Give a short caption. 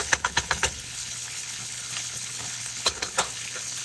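Ackee and saltfish frying in oil with a steady sizzle, stirred with a spoon that scrapes and knocks against the pan now and then.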